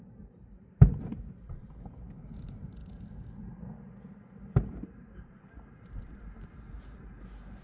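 Aerial firework shells bursting at a distance: two sharp booms, about half a second in and nearly four seconds later, the first the louder, each trailing off in an echoing rumble, with fainter cracks in between and near the end.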